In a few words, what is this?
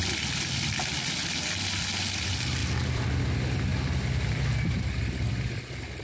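engine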